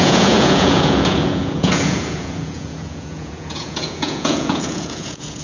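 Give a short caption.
Hammer blows on the steel shell of a large tank.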